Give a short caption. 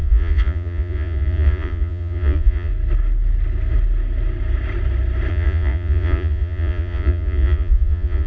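A boat's motor running steadily under way, with heavy wind rumble on the microphone.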